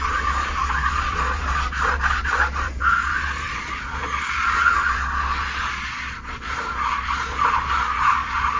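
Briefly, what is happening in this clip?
A flat abrasive stone rubbed back and forth over a milling machine's steel-topped table, a steady gritty scraping. This is stoning the table to knock down high spots and dings.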